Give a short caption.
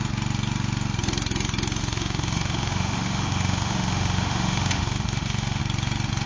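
Hayter Pro rotary lawn mower's engine running steadily after being started.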